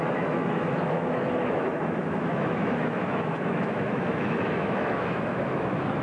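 Lockheed L-1011 TriStar airliner climbing out just after lift-off, its three Rolls-Royce RB211 turbofans at takeoff power: a loud, steady jet noise.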